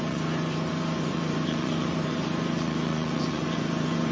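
A steady, unbroken mechanical drone, like an engine or motor running at a constant speed.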